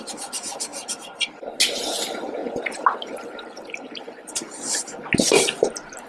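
Breaded steak sizzling faintly as it goes into hot peanut oil in a cast-iron Dutch oven, a soft hiss starting about one and a half seconds in. A few sharp knocks near the end are the loudest sounds.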